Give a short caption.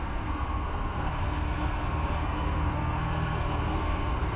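Motorcycle on the move: steady engine and wind-rush noise on an onboard microphone.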